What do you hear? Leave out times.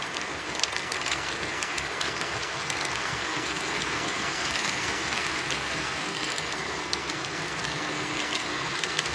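HO scale model coal train of plastic hopper cars rolling past on the track.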